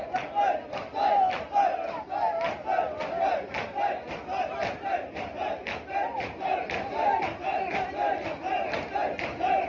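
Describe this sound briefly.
A large crowd of men shouting together in a fast, steady chant.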